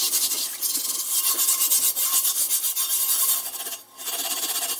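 Hand scrubber scrubbing the wet surface of a cast iron griddle in quick back-and-forth strokes, with a short pause about four seconds in. This is a quick scrub-down that leaves the seasoning on.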